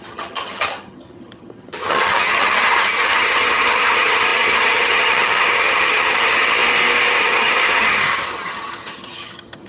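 A few light knocks, then a countertop blender switched on about one and a half seconds in, running steadily for about six seconds as it blends watermelon into a slushy, then switched off and winding down.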